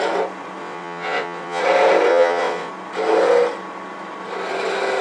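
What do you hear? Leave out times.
Skew chisel cutting into a spinning wooden tool handle on a wood lathe, parting it off at the headstock end. It comes in about eight short scraping passes with brief pauses between them, over the lathe's steady hum.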